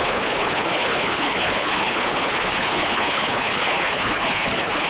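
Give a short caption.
Heavy rain falling in a steady, unbroken hiss, with a stream of roof runoff pouring into an overflowing bucket and splashing.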